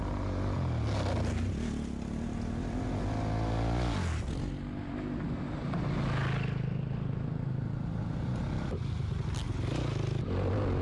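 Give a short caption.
Motorcycle engine running under load over a rough, rocky dirt track, its revs rising and falling repeatedly with throttle and gear changes.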